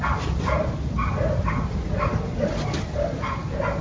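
A dog barking over and over in short, even barks, about two a second, over a steady low rumble.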